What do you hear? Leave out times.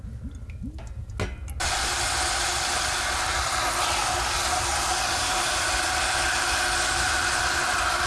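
Scattered knocks and clinks of wood and metal as firewood is handled at a small steel wood stove.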